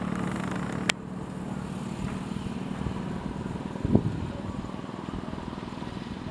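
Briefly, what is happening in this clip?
Engines of passing road vehicles, swelling and fading as they go by.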